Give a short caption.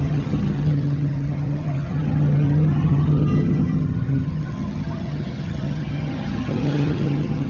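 Engines of 1950s classic sports cars, among them an Alfa Romeo 1900 CSZ Zagato and a Jaguar roadster, running and being revved as they drive slowly past one after another on a wet road.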